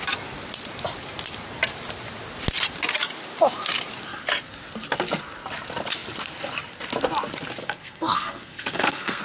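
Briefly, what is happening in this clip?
Dry sticks and branches knocking and clattering as they are handled and stacked onto a wood pile over smouldering coals: irregular sharp knocks, sometimes several in quick succession.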